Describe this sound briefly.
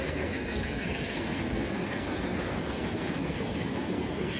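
Cars of a long mixed freight train (autoracks, tank cars, centerbeam flatcars) rolling past at steady speed: a continuous rumble of steel wheels on rail with clacking over the joints.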